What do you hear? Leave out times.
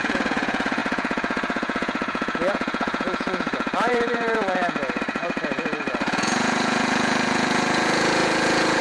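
Phatmoto Rover motorized bicycle's small single-cylinder four-stroke gas engine running under way.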